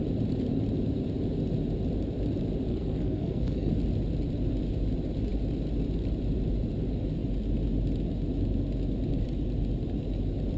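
Steady low road and engine noise inside a car's cabin while driving on the highway.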